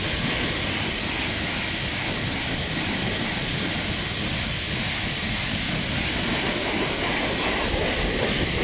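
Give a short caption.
High-velocity dog dryer (blaster) running.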